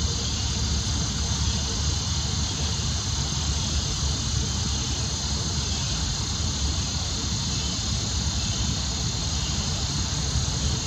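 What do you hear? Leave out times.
Steady evening chorus of insects, several high thin tones held constant, over a low steady rumble.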